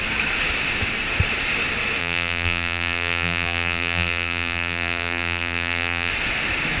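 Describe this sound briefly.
Indoor pool hall ambience: a steady wash of water noise from swimmers splashing and churning the water, with a few faint knocks.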